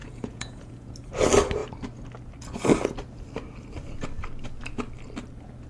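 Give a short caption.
A person eating rice noodles close to the microphone.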